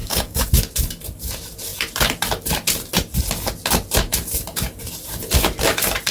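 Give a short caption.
A deck of cartomancy cards shuffled by hand.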